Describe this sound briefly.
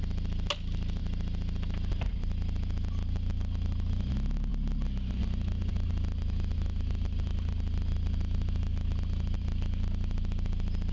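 A truck engine running steadily, heard from inside the cab, while a post pounder strikes wooden trellis posts.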